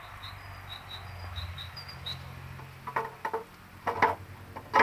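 Cast-metal valve cover being lowered onto a Mercedes M110 cylinder head and worked into place on its gasket: a few sharp clunks and knocks in the second half, the loudest near the end. Faint high chirps in the first half.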